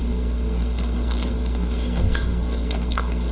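A person chewing a bite of egg-white baguette dipped in olive oil and feta bread dip, faint, with a few scattered soft clicks.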